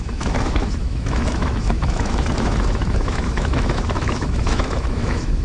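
2021 Marin Alpine Trail XR mountain bike rolling fast down a dirt singletrack: Maxxis Assegai tyres on dirt under a steady rush of wind on the camera's microphone, with small scattered knocks from the trail.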